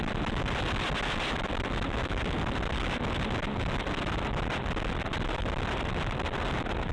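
Jet boat running along at speed: a loud, steady mix of engine and water-jet noise with heavy wind buffeting the microphone.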